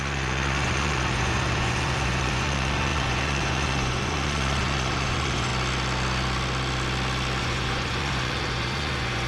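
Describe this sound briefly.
Pratt & Whitney PT6A turboprop engine of an Air Tractor AT-402 crop duster running steadily on the ground, with an even low hum from engine and propeller.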